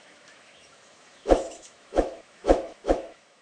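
An animal calling four times in quick succession, starting about halfway through, over faint background ambience.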